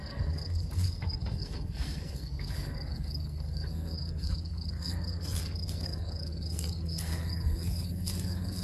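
Field insects trilling steadily, a thin, high, continuous pulsing buzz, over a low steady hum and a few soft bumps.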